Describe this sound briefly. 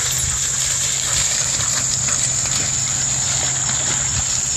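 Two dogs playing and running through tall grass: rustling and scattered short thumps of their movement, with the dogs' breathing and grunting.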